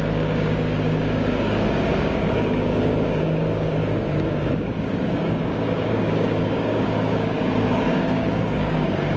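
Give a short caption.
Multihog MH90 utility tractor's Yanmar diesel engine running as the machine drives slowly. It is a steady low engine hum whose pitch shifts slightly a few times.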